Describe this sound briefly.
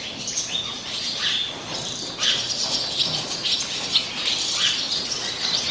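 Small birds chirping continuously, many overlapping chirps.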